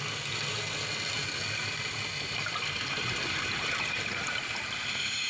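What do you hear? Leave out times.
Scuba breathing through a regulator underwater, heard through a GoPro housing.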